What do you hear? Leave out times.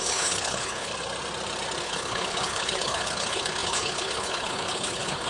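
Caterpillar D7 steel-track crawler tractor's diesel engine running steadily as the machine moves, with scattered short clanks.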